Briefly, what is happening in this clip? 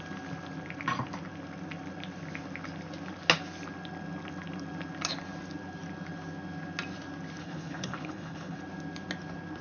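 Pot of aloo gosht curry simmering on a low flame.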